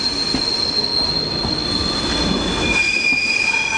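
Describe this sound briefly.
Thalys high-speed trainset moving slowly along a curved track, its wheels squealing in several high, shifting tones that come and go over the low rumble of the running gear.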